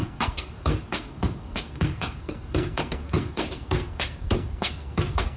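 Soccer ball juggled with the feet: a quick, uneven run of light taps, about three or four a second, as the foot touches the ball.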